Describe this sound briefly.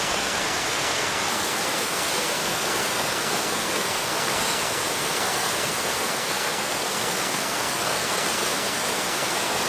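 Rushing whitewater of a mountain creek cascading over granite boulders, a steady dense roar.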